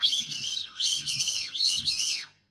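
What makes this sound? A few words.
duck call whistle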